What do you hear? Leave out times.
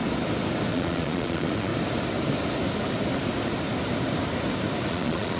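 Steady, even rushing of flowing river water.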